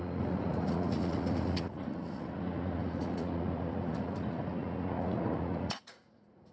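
Suppressed shots from a PCP air rifle: one sharp crack about 1.5 s in and another about 5.5 s in. A steady background rumble runs underneath and cuts off suddenly right after the second crack.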